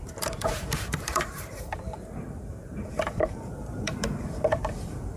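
Irregular mechanical clicks and clacks of a NovaVista HP P900 PCP air rifle's action being worked by hand while its safety and breech are checked, the sharpest click about a second in.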